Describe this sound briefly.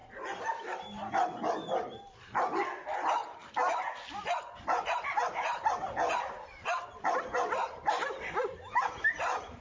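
A pack of dogs barking, one bark over another with hardly a pause.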